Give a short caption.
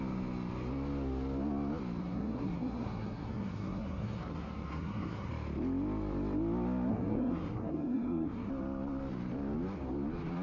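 Dirt bike engine, heard close up from the bike, revving up and down over and over as the throttle is opened and shut.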